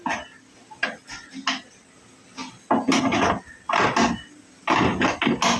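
Screwdriver clicking and scraping as screws are turned out of a top-load washing machine's plastic top panel: irregular small clicks, growing denser and louder about halfway through as the screws come free and are handled.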